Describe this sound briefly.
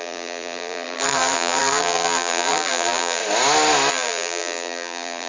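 Motorized chainsaw cutting tree branches, its engine revving up and down under load.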